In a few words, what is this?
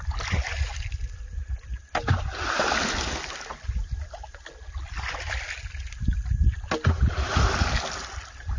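water splashing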